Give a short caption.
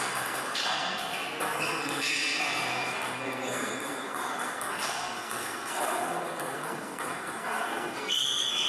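Celluloid-type table tennis balls clicking off rubber paddles and the table top in quick rallies, the ticks echoing in a large hall, with people's voices in the background.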